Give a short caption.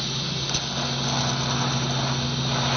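TIG welding torch arcing on steel while filler rod is fed in: a steady hiss over a low hum.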